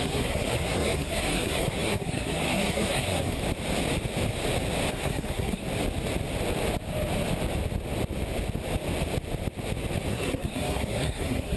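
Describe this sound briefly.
Steady, loud rushing of airflow and motor noise picked up by the onboard camera of an RC FPV plane in flight.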